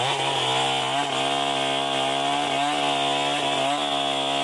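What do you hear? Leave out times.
Two-stroke chainsaws cutting into the trunk of a merbau tree, held at full throttle under load and dropping off and revving back up several times.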